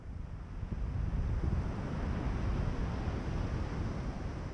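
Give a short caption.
Ocean surf breaking and washing up a sand beach.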